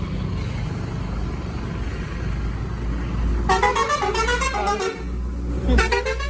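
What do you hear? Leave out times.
Street traffic: a steady hum of passing vehicles.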